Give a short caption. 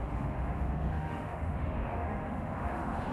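City square ambience.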